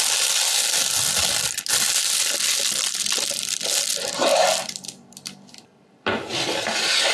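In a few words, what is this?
piping bag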